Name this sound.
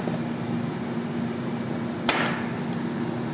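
steel part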